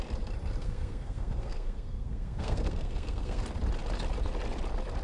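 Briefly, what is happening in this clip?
Wind buffeting the microphone and the rumble of riding at speed, with a few sharp clacks scattered through.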